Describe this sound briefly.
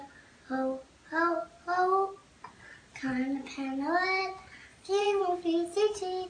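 A young child's solo singing voice, unaccompanied, high-pitched, in short phrases with brief pauses between them.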